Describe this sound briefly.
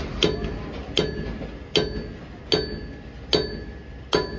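Hammer blows on the steel wheel hub of a lorry as new wheel stud bolts are driven in: sharp metal-on-metal strikes, each with a short ringing tone.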